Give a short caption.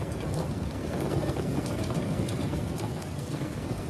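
Heavy rain pouring down in a thunderstorm.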